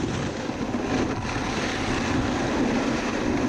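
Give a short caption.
Snowboard sliding and carving down a groomed run: a steady, loud scraping rush of the board on snow mixed with wind over the camera's microphone.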